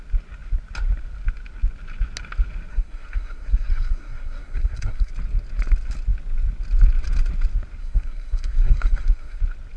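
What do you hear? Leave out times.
Mountain bike descending a dirt trail at speed: low rumbling wind on the microphone under a steady run of rattling knocks from the bike over bumps.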